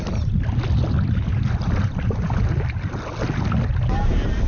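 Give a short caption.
Wind buffeting the camera's microphone in a strong low rumble, with water lapping and splashing close to the lens.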